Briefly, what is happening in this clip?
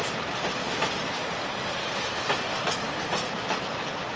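Loaded Taki 1000 tank wagons rolling past on the rails, their wheels clacking in a regular rhythm over rail joints above a steady rolling rumble.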